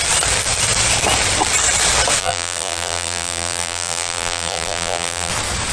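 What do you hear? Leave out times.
Hot grilled kebab meatballs wrapped in caul fat sizzling and crackling as the metal skewers are slid out of them.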